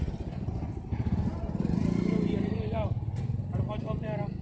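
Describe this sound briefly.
An engine running steadily close by.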